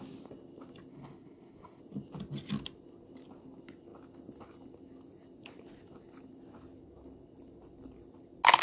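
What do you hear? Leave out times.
Bites into crusty toasted bread and chewing, with a run of small crackling clicks between a few louder crunches.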